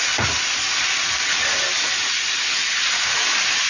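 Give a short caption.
Pork and aged kimchi sizzling steadily in a pan with perilla oil, stirred with a spatula.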